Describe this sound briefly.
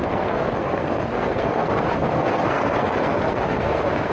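Steady wind noise rushing over the microphone of a camera mounted on a mountain bike descending fast on an asphalt road.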